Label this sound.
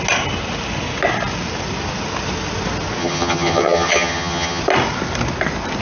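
handling noise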